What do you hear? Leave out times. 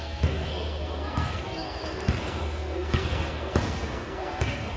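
A basketball bouncing and being dribbled on an indoor gym floor in repeated sharp knocks, with players and spectators calling out in the echoing hall.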